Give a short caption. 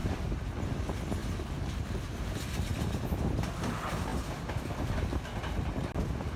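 Train running on the rails: a steady, loud rumble with the clatter of wheels over the track.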